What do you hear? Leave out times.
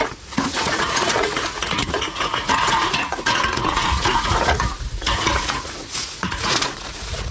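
Thin plastic bag crinkling while empty aluminium drink cans clink and rattle against each other as gloved hands rummage through a heap of cans and bottles.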